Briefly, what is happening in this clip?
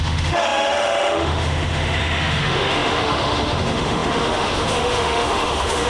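Long Island Rail Road diesel passenger train, an EMD DM30AC locomotive hauling Kawasaki C3 bi-level cars, approaching and passing.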